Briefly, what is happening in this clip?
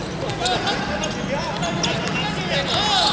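Footballers shouting and calling to each other during play, with scattered thuds of the ball being kicked and bouncing on the hard court. A steady low hum runs underneath.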